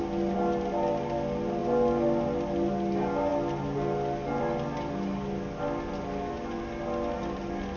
Christmas Church Bells, Icy Sharp Rain, Pigeons on the Roof & The City Sounds - IN THE ATTIC DURING THE CHRISTMAS DAY
During this Christmas Day I wanted to record the Christmas Church Bells and the Rain simultaneously! I was very lucky today & I made a great "AMBISONICS RECORDING" of the Christmas Church Bells, Icy Sharp Rain, Pigeons and Sounds From The Streets. A nice long session of Christmas Church Bells (ca. 10 mins) made a great atmosphere recording. 1km distant Church Bells sounded very nice today, maybe also because of the Icy & Sharp Rain!
24 December 2021, 14:24